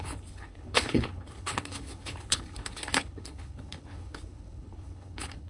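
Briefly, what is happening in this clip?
Origami paper being handled and folded by hand: faint, irregular rustling and crinkling, with sharper crisp crackles as creases are pressed in.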